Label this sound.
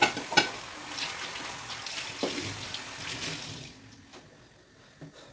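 water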